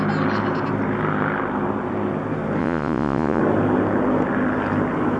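Avro Lancaster bomber's four Rolls-Royce Merlin V12 piston engines running steadily with a deep propeller drone as the aircraft flies past and away.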